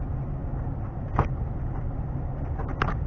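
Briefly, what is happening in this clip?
Handling noise on a wooden workbench: a few scattered knocks and rustles as a USB cable and a plastic bag are moved about, over a steady low hum.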